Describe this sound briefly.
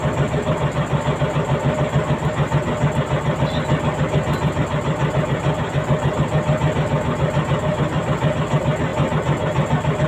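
Fishing trawler's inboard engine running steadily, with an even, rapid beat.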